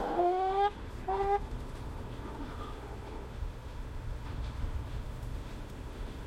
坂里村, Beigan Township - In coop
In coop, Chicken sounds
Zoom H6+Rode NT4